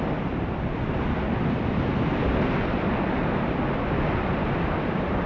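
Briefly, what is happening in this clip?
Ocean surf breaking against rocks in a narrow rocky cove: a continuous rush of water that swells louder and eases back as the waves come in and drain away.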